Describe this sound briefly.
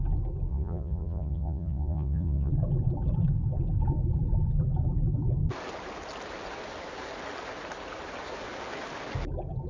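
Water sound from the soundtrack of underwater footage.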